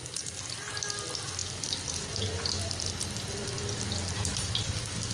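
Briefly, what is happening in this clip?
Egg-coated potato patties (aloo tikki) shallow-frying in hot ghee on an iron tawa: a steady sizzle with dense, scattered crackles and pops.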